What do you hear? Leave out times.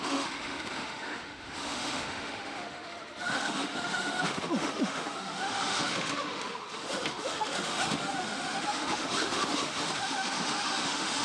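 Sur-Ron X electric dirt bike ridden hard up a steep rocky trail. Its electric motor whines, rising and falling in pitch with throttle and speed, over a steady noise of tyres and chassis rattling on loose rock, with occasional knocks from bumps.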